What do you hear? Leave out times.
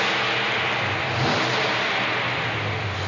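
Monster truck engine revving hard, its pitch rising and falling over and over, loud inside an enclosed arena.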